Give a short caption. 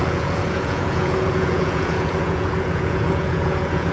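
Glass-bottom tour boat's engine running steadily under way, heard on board as an even hum with a constant pitch.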